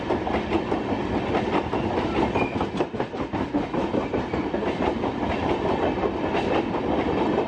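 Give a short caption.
LHB passenger coaches passing close by at speed, their steel wheels clattering rapidly and steadily over rail joints.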